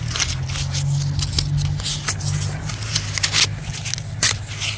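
Black plastic drip-irrigation tubing and its push-in fittings handled close to the microphone: rubbing with a run of sharp clicks and snaps, the loudest a little past the middle and again about four and a half seconds in, over a low steady hum.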